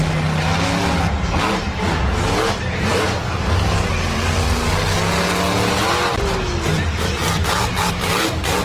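Monster truck engine running loud, revving up and down as the truck drives.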